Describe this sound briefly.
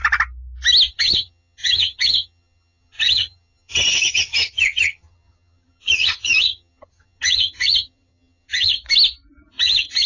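Female greater green leafbird (cucak hijau) calling.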